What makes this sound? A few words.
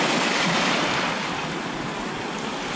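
sea waves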